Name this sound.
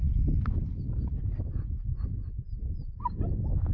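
clicker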